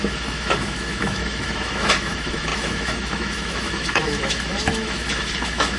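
Wooden spoon clinking and scraping against a glass mixing bowl as chili flakes and seasonings are spooned in and stirred. One sharp knock about three and a half seconds in and a brief squeaky scrape near the end, over a low steady hum.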